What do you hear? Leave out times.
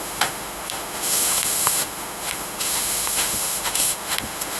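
Hands fitting a coaxial cable's connector onto the input jack of a satellite receiver: faint rubbing with scattered small clicks of metal on metal.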